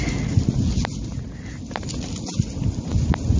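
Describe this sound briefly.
Gloved hands crumbling and sifting dry soil among straw stubble: a low rustling and crunching, with a few sharp clicks spread through it.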